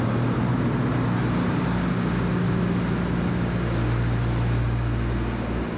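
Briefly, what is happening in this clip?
Bobcat S250 skid steer's diesel engine running under throttle while it works.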